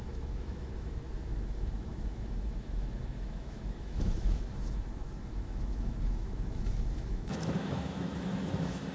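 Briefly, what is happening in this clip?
A car being driven, heard from on board: steady engine and tyre-road noise.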